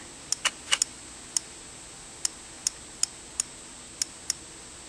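Key clicks of an iPod touch on-screen keyboard as letters are tapped in: about eleven short, sharp clicks at uneven intervals, the first few close together about half a second to a second in.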